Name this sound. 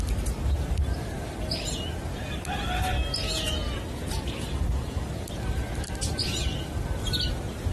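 canary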